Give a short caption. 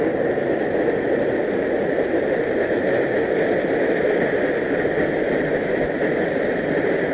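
Mountain stream rushing steadily over boulders and a small cascade.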